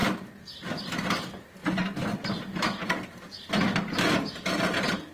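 Clay tile baking dish scraping and clinking on the metal wire rack of a countertop electric oven as it is pushed in and shifted into place, in a run of short rasping scrapes that die away near the end.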